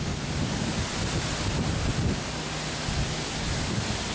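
Strong hurricane wind rushing steadily through trees and palms, with low rumbling wind buffeting on the microphone.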